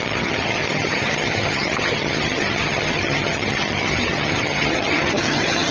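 Steady hiss of light rain falling, with one sharp click about one and a half seconds in. Near the end the noise jumps louder and a low hum joins it.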